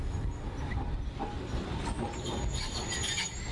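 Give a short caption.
Alexandria Ramleh-line electric tram moving off and rolling past close by: a steady low rumble.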